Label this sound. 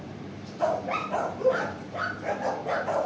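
dog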